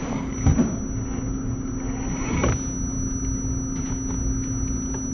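Axial SCX10 RC crawler's electric motor and gear drivetrain whining steadily as it crawls slowly over rocks. There are short knocks, two close together about a second in and one more near three seconds, as the tyres and chassis bump the rocks.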